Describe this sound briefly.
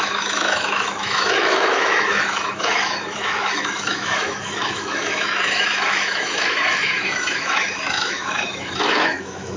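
Borewell drilling rig running: a steady low hum under a loud rushing noise.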